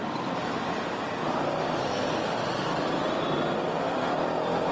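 Suzuki Gixxer SF single-cylinder motorcycle engine pulling away from a slow roll, its pitch rising gradually as it accelerates, amid surrounding traffic noise.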